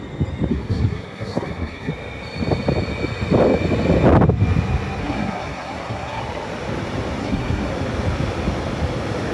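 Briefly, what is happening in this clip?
Koleje Mazowieckie Stadler FLIRT electric multiple units moving through the station.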